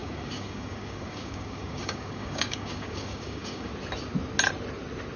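Light metallic clinks and taps as the steel slide plate and other metal parts of a full-shuttle sewing machine are handled: a few scattered clinks, the loudest and most ringing one a little before the end.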